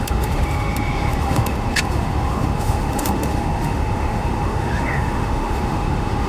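Scattered light clicks and taps of metal parts as the shift lever and bracket are fitted back onto a transmission's shift shaft, the sharpest about one and a half seconds in, over a steady hum. A short squeak falling in pitch comes about four and a half seconds in.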